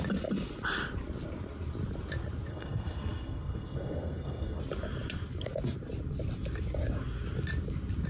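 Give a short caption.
Black-breasted leaf turtle eating a nightcrawler from a terracotta dish, heard up close: many small scattered clicks and snaps of its jaws on the worm, with its claws knocking and scraping on the wet clay dish.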